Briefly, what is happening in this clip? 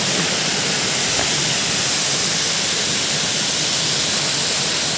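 Waterfall pouring over rock into a pool.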